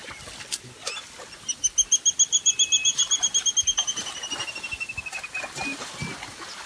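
A bird calling a fast trill of rapidly repeated notes, starting about two seconds in and slowly falling in pitch and slowing as it fades out near six seconds.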